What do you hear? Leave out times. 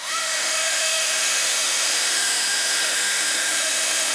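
A small handheld electric hot-air blower is switched on over wet acrylic paint. Its motor whine rises as it spins up.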